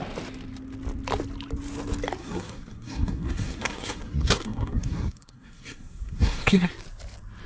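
Irregular knocks and bumps of fishing gear and bait being handled in an inflatable boat, with a short lull about five seconds in.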